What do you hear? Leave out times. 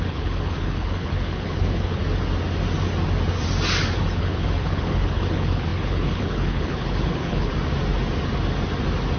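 Diesel running from a pump nozzle into a reefer trailer's fuel tank: a steady rush over a low, steady engine hum.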